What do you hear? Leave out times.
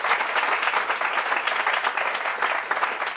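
Audience applauding.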